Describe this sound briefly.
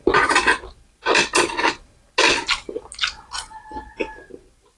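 Close-up chewing of crispy fried egg and pancit noodles.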